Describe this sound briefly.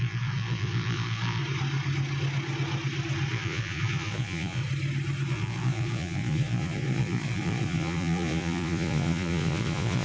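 Diesel passenger train approaching and passing close by.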